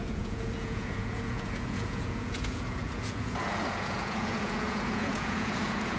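Bus engine running steadily, heard from inside the cabin as a low rumble with a steady hum. A little over halfway through, a hiss joins in over the engine.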